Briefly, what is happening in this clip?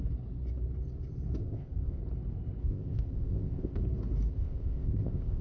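Steady low rumble of engine and tyre noise heard from inside a moving car's cabin as it drives along a city street.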